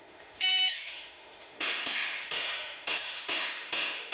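Shot timer's start beep, one high tone about half a second in, then seven quick airsoft pistol shots about half a second apart, each a sharp crack with the steel target plate ringing briefly.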